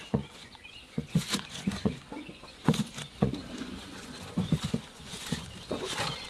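Chinese cleaver chopping green onions on a wooden chopping block: irregular knocks of the blade on the wood, stopping suddenly near the end.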